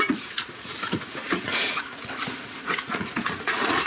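A litter of piglets grunting and moving about a pen with a sow, with many short, irregular knocks and scuffles of small hooves on the plank floor.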